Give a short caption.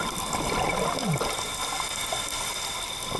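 Underwater bubbling and gurgling from a scuba diver's regulator as exhaled air escapes, swelling and easing with the breaths.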